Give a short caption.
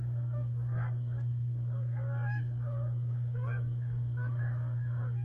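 A flock of Canada geese flying overhead, honking.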